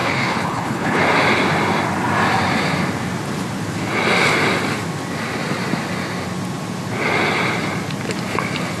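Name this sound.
breathing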